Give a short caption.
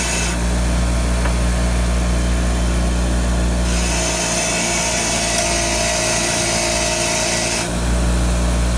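Craftsman 6-inch bench grinder running with a wire wheel, scrubbing rust and corrosion off a brake caliper slide pin held against it: a steady motor hum under a scratchy brushing hiss.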